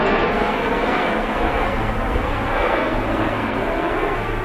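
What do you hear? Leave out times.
A formation of PZL-130 Orlik turboprop trainers passing overhead and drawing away. Their engine and propeller drone is a dense chord of tones that falls slightly in pitch and fades steadily.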